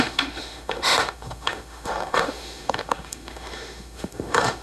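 Scattered light clicks, taps and rustles of small plastic toy figures being handled on a wooden floor close to the microphone, with a sharper knock near the end.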